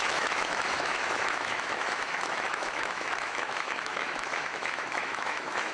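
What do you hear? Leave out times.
Audience applauding, breaking out all at once and keeping up steadily, easing only slightly.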